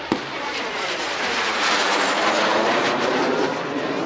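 An Alpha Jet flying overhead, the rushing noise of its two Larzac turbofans with a sweeping, shifting hiss, swelling to its loudest about two seconds in. A short sharp click just after the start.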